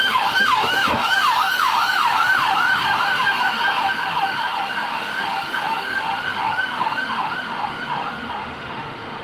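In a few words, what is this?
siren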